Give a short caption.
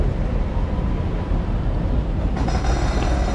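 A vehicle's steady low rumble with road or rail noise.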